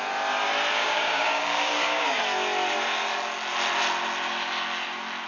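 A race car engine running at high revs. Its pitch drops about two seconds in, and the sound fades away near the end.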